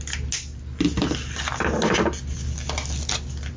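Paper sticker sheet being handled and a sticker peeled off its backing: a few light clicks and taps, with a stretch of crinkling paper in the middle.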